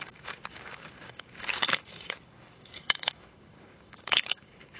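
Oyster shells clicking and crunching against one another in several short bursts of sharp, brittle clicks with quiet gaps between them.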